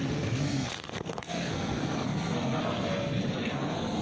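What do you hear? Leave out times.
Racing jet ski engines running hard, their pitch rising and falling as the craft pass and turn, over a steady rush of churning water and wind.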